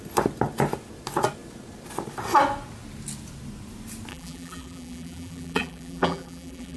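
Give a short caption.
Chef's knife slicing garlic cloves on a wooden cutting board.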